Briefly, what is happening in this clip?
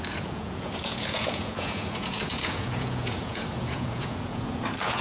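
Metal clinks and rattles of ring gear bolts and small parts handled on a steel workbench as the bolts are started into a differential carrier. There are scattered light clicks.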